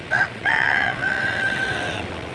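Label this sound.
rooster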